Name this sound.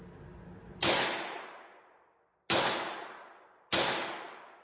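pistol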